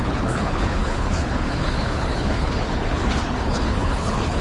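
City street traffic: a steady rumble of passing motor vehicles.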